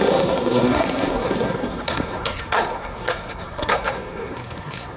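Skateboard wheels rolling on pavement, fading, then the board clattering down in a series of sharp knocks after a trick, the loudest about two and a half seconds in.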